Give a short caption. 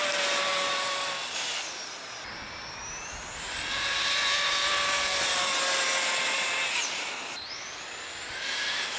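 Robitronic Mantis RC truggy with a Neu 1515/2Y brushless motor on 12 cells, making repeated high-speed passes on tarmac. The high-pitched whine of the motor and drivetrain rises and falls with the throttle and swells louder as the truck comes past.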